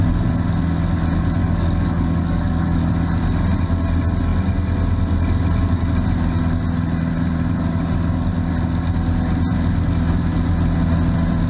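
Aeronca floatplane's piston engine and propeller running steadily in flight, an even drone with no change in pitch.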